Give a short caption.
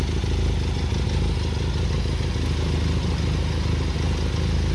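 Benelli TRK 502 X parallel-twin engine through an SC Project carbon slip-on with a cat-delete elbow, idling steadily.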